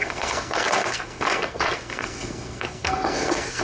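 Paper rustling and crinkling as a large fold-out poster and printed leaflets are handled: an irregular run of short crackles and rustles.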